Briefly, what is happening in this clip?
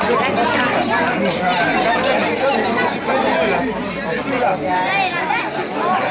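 Indistinct chatter of many people talking at once.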